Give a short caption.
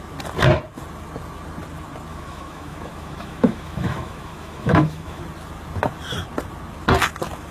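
Wooden cabinet doors being opened and shut, with a string of knocks and thuds on the cabinet's panels.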